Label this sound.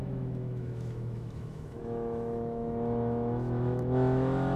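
car engine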